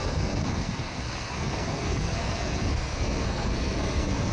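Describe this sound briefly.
Seljalandsfoss waterfall crashing into its plunge pool, a steady, dense rush of water heard from close behind the falls, with wind buffeting the microphone underneath.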